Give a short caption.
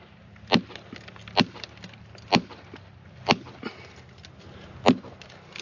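A steel rock hammer striking and prying at thinly bedded black phyllite.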